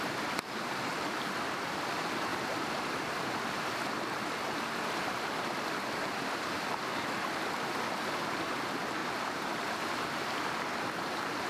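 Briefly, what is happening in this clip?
Steady rush of running water from a stream.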